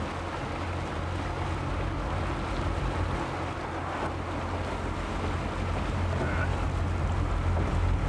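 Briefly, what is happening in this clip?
Fishing boat's engine running with a steady low drone, under water washing around the hull and wind on the microphone.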